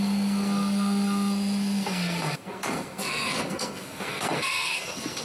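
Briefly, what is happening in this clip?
Haas VF-2SS CNC vertical mill cutting an aluminum part with an end mill.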